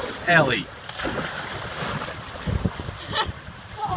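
A child jumping off a boat splashes into the sea about a second in, just after a short high shout. Wind buffets the microphone, and there is a second, lighter splash near the end.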